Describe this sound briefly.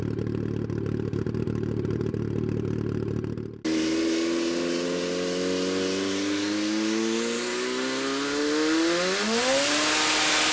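Turbocharged Yamaha R1 inline-four engine, first running steadily at speed on the road.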